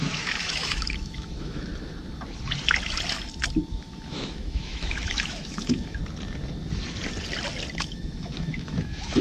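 Water slapping and sloshing against the hull of a metal boat on choppy water, in short splashes every second or two over a steady low rumble.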